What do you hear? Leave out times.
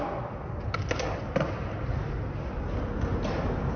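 Skateboard wheels rolling on concrete, with a series of sharp clacks and knocks of the board being popped and landed.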